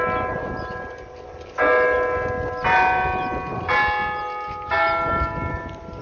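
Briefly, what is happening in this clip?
Church bells sounding from horn loudspeakers on a rooftop bell cote.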